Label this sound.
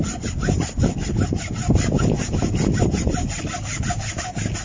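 hand saw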